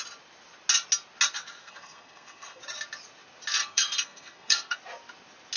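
A cloth duster on a mop stick rubbed and knocked along the blades of a ceiling fan: several short scrapes and clicks at uneven intervals.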